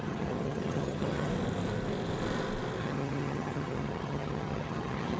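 Steady road traffic noise from a busy city street, with vehicle engines running.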